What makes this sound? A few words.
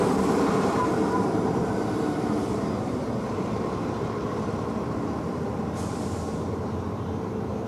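siren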